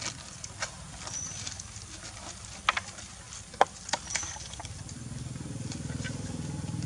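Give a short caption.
Young macaques feeding from a metal bowl: scattered sharp clicks and taps of food and the bowl.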